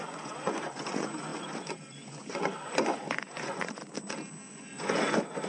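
RC4WD Ford Raptor 1/10-scale crawler truck driving over loose rock and gravel: a whirring electric motor and drivetrain under irregular crunching and clattering of tyres on stones, louder near the end as the truck passes over.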